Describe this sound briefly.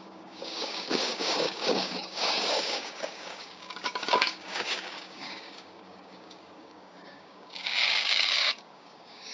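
Hands handling materials at a cement patch repair: rustling and scraping in irregular bursts with scattered clicks and knocks.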